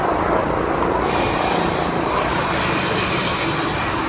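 Loud, steady street traffic: motor scooters and cars running close by.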